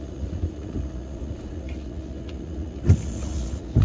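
Steady low rumble of a car inside the cabin as it creeps forward at idle. About three seconds in, a brief swish and a thump, then another thump a second later, as the windshield wiper sweeps across the glass.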